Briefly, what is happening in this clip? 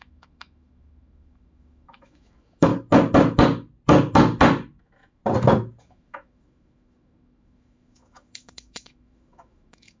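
Hand assembly of a steel bolt, nut and washer with a small wooden knob.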